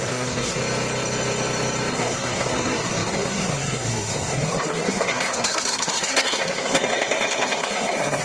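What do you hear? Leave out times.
Excavator-mounted vibratory pile hammer driving a steel sheet pile with a steady, even hum.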